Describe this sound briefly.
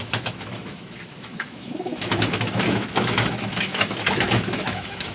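Domestic pigeons cooing.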